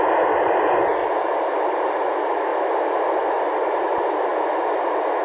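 Steady static hiss from an FM amateur radio receiver with its squelch open, tuned for the PO-101 satellite downlink while the satellite is barely above the horizon; no signal comes through the noise. The higher part of the hiss thins slightly about half a second in.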